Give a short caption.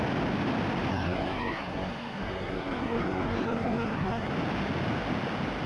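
Small Black Sea waves breaking and washing up a sandy beach.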